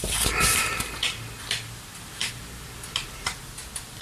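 Stiff printed pattern sheets being handled: a short paper rustle in the first second, then about six faint, sharp ticks at uneven intervals.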